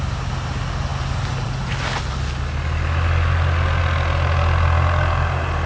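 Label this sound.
hum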